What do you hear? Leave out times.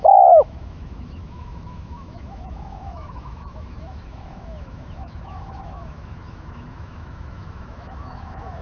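Spotted dove cooing.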